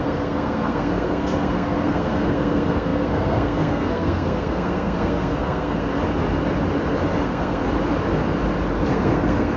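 Interior of an R160 New York subway car running along the track: a steady rumble of wheels on rail with a constant low hum.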